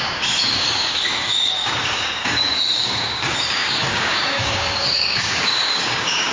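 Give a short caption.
Basketball game play on an indoor court: a ball bouncing as it is dribbled, and many short, high squeaks of sneakers on the court floor.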